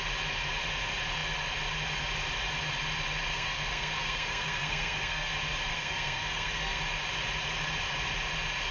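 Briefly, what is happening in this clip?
Steady jet engine and airflow noise inside a fighter jet's cockpit in flight: a low rumble under a constant hiss with several steady high whines.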